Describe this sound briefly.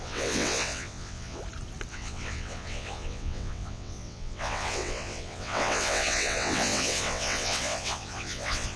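Pond water splashing and sloshing as a conical bamboo fish trap is plunged into shallow muddy water and a wading person works it by hand.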